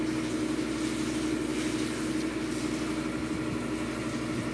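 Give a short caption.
A steady mechanical hum: one low tone with fainter tones above it, unchanging throughout.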